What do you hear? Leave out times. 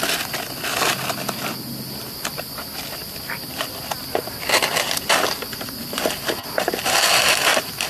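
Steady high drone of insects.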